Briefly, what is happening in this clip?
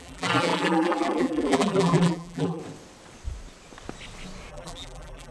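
Wood fire crackling under the cooking pot with scattered sharp pops.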